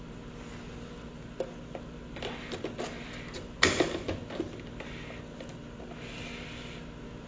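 Short plastic clicks and knocks as a small personal blender's jar is gripped and lifted off its motor base after blending, the loudest a sharp click about four seconds in.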